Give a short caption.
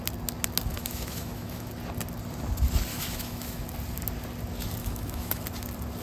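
A small pile of dry kudzu and damp oak leaves burning after a ferro-rod spark, crackling and popping throughout. A low rumble runs underneath.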